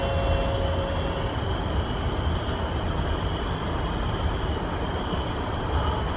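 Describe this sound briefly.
Crickets chirping steadily over a low background rumble.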